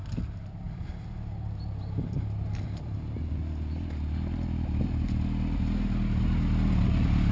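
Motorcycle engine running at low revs with a steady pitch, growing steadily louder as it comes closer.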